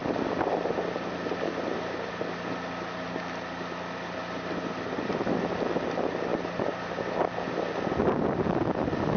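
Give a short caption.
A boat's outboard motor running steadily, with wind rushing over the microphone.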